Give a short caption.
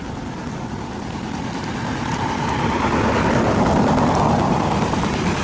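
A motor vehicle passing by.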